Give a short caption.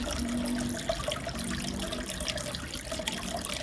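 Steady trickling and bubbling of aquarium water, with fine crackling splashes and a wavering hum underneath.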